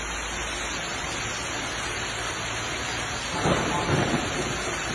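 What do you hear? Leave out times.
Heavy hail and rain falling, a steady hiss of hailstones and water hitting the ground.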